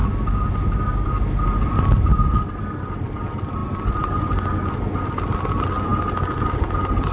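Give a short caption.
Steady low rumble of tyres and engine heard inside a car cruising at highway speed.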